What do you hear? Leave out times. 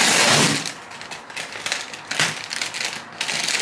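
Plastic and paper packaging crinkling and rustling in irregular bursts as groceries are unpacked from a cardboard delivery box.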